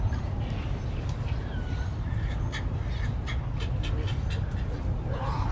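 Birds calling in a nesting colony: a short gliding call, then a quick run of sharp clicks, and another call near the end, over a steady low rumble.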